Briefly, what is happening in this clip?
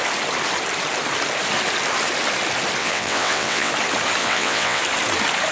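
Shallow stream rapids rushing and splashing over rocks, a steady, even rush of water right at the microphone.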